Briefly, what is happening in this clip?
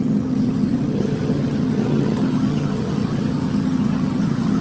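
A small engine running steadily.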